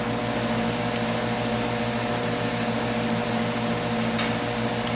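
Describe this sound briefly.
A steady electrical hum with a few faint, scattered clicks as a spark plug is worked out of a 750 Triumph twin's cylinder head.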